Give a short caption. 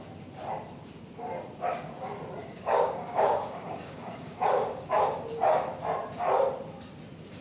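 Dogs barking in a shelter kennel block.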